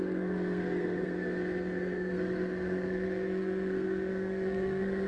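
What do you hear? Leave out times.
Sport motorcycle engine under track riding.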